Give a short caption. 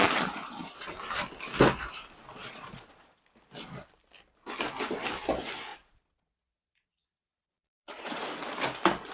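Shopping bags rustling and crinkling as packets and goods are tipped out and handled on a floor, with a few knocks of items landing.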